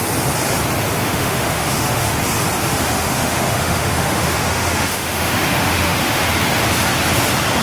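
Water pouring over a low weir and churning over rocks below, a loud, steady rush that dips briefly about five seconds in.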